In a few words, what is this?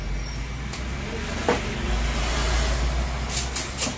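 rumble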